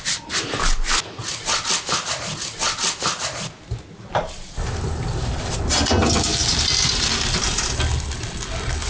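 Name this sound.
pastry brush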